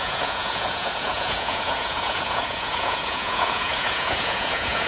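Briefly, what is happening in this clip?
Titanium Cut 45 plasma cutter's arc hissing steadily as the CNC torch cuts steel plate.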